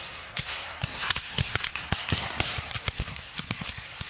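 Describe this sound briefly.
Dense, irregular crackle of many musket shots overlapping, as of massed infantry fire in battle.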